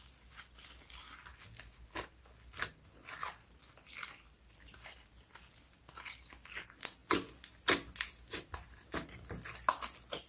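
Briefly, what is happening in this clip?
Hands squishing, stretching and folding a large mass of slime mixed with clay and glitter: irregular sticky crackles and pops.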